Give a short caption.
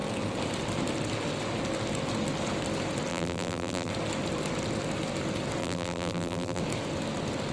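00-gauge model goods trains running on the layout's track: a steady rattling clatter of small wheels on the rails, under a steady hum.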